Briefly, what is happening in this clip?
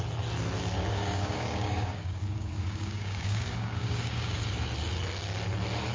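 Engines of several full-size demolition derby cars running loudly and revving up and down again and again.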